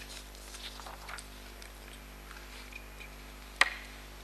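Soft handling noises picked up close to a bench microphone over a steady low hum, with one sharp knock a little before the end.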